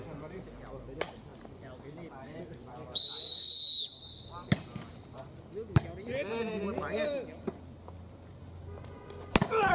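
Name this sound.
whistle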